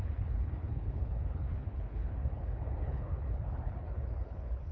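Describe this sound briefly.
Jet noise from a Boeing C-17 Globemaster III's four Pratt & Whitney F117 turbofan engines as the transport climbs away after takeoff. It is a steady deep rumble that fades slowly, losing its higher part as the aircraft recedes.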